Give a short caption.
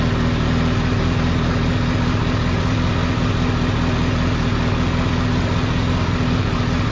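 2014 Honda CBR1000RR's inline-four idling steadily through a TSR slip-on muffler, recorded right at the exhaust outlet. It is loud and slightly distorted by recorder clipping.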